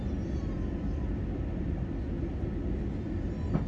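Steady low cabin rumble of an Airbus A320neo (A320-271N) descending on approach: airflow over the fuselage and its Pratt & Whitney PW1100G geared turbofan engines, heard from inside near the front of the cabin. A short click sounds near the end.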